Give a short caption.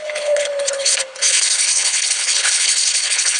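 Cast iron sole of a Stanley Bailey No.5 hand plane being rubbed back and forth on sandpaper to lap it flat.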